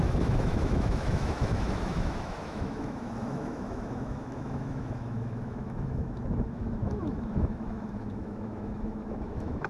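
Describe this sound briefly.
Boat underway across a lake: wind buffeting the microphone and water rushing past the hull over a steady low motor hum.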